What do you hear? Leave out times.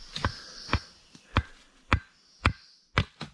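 Wooden stakes being hammered into the forest floor to set a spring snare trap for wild pigs.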